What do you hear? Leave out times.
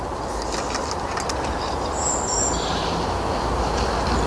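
Low engine rumble of an approaching vehicle, growing steadily louder.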